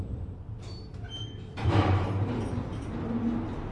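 Elevator car doors of a Kone-modernized traction elevator sliding open at a landing about two seconds in, the rush of the open garage deck's air noise coming in as they part. A couple of faint short high tones sound just before.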